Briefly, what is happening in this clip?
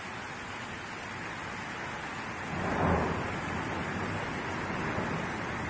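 Heavy rain pouring steadily in a thunderstorm.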